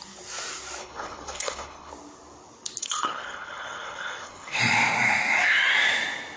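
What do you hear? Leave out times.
Knocks on a wooden table.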